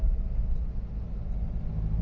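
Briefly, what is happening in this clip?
The air-cooled flat-four engine of a 1973 VW Devon camper van (VW T2) running under way, with road rumble. Its note climbs slowly as the van gathers speed.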